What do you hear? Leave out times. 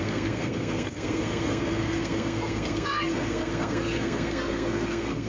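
Converted pickup truck's engine running steadily, with road and wind noise, heard from the open rear passenger bed; the engine note shifts slightly as it takes the curves.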